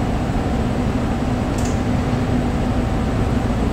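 Steady low background hiss with a faint hum, and a single faint mouse click about two seconds in.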